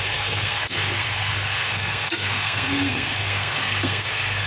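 Chopped cassava leaves sizzling in a steel wok while a metal ladle stirs them. Three sharp knocks of the ladle against the pan come about a second in, just past two seconds (the loudest) and near the end, over a low steady hum.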